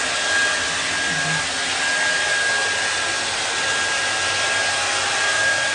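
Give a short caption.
Handheld hair dryer running steadily, blowing warm air over a wet cat's fur: a continuous rush of air with a steady high whine.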